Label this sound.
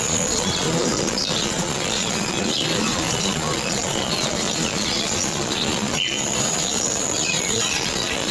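insect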